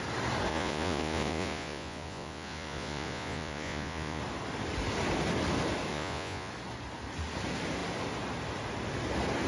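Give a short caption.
Sea surf: small waves breaking and washing up the shore, each swelling up and easing off.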